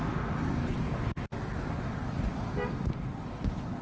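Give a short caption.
Road traffic in a slow jam: a steady rumble of car engines with road noise.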